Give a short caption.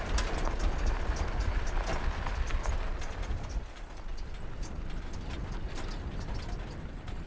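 Truck driving on a gravel dirt road.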